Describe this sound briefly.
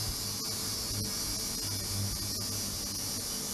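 Ultrasonic cleaning bath running: a steady high hiss from cavitation in the cleaning liquid over a low electrical hum.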